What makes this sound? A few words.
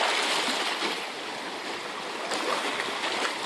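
sea waves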